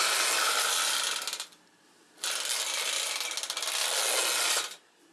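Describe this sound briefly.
Clockwork motor of a Mettoy tinplate shunting train running, a loud buzzy whirr of spring-driven gears.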